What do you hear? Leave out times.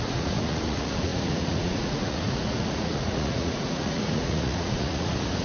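A waterfall crashing into its plunge pool, heard close up as a loud, steady rush of falling water that never lets up.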